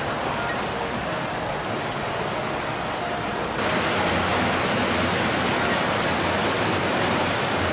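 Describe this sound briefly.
Canal water rushing steadily through a stone channel.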